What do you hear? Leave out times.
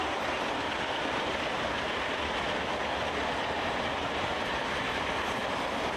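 Long freight train of box and open wagons passing at speed: a loud, steady noise of steel wheels running on the rails, without a break.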